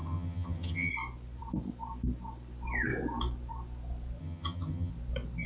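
Two sharp clicks about half a second apart, over a low steady hum with a few faint high chirps.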